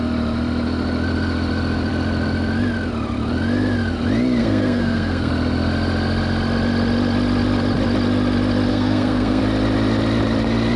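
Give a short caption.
Motorcycle engine running under way on a dirt track.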